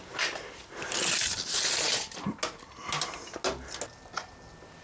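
A tape measure's blade is pulled out with a soft rasping swish, followed by scattered small clicks and taps as it is handled and held against the joists.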